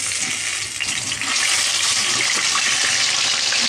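Rohu fish pieces deep-frying in hot oil in a kadai, a crackling sizzle that swells louder about one and a half seconds in as the turned pieces go back into the oil.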